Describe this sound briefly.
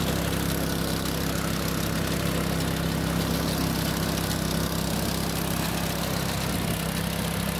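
Walk-behind crop reaper's small petrol engine running steadily under load while its cutter bar mows through dry millet stalks, with a hiss over the engine note.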